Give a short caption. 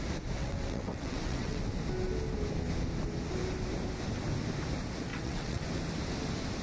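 Steady rush of river water spilling over a dam, with wind noise on the microphone.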